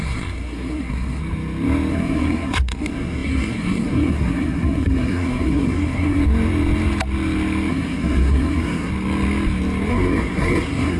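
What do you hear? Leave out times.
Can-Am Outlander ATV's V-twin engine running under constantly changing throttle, its pitch rising and falling.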